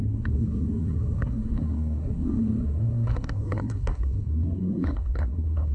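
Sea-Doo jet ski's engine running at speed, its pitch dipping and rising again with the throttle a little past the middle, with sharp slaps of the hull against the water and spray from about halfway.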